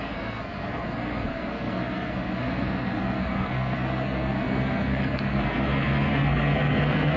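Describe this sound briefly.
Siemens Desiro Classic diesel multiple unit approaching and passing close by.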